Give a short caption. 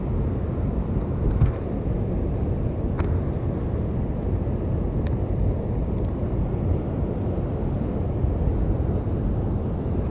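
Steady low rushing of fast river water below a dam.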